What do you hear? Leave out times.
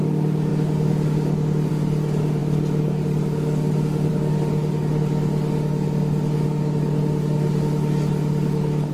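A wakesurf boat's engine running at a steady speed, a constant hum, with the rush of the churned wake water behind it.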